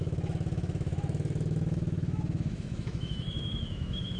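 Motorcycle engine running with a fast throbbing exhaust note, easing off and going quieter a little under three seconds in. A thin high tone sounds twice near the end.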